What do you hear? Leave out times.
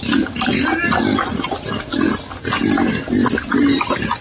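A pig eating from a feed bowl: repeated short chewing and slurping clicks.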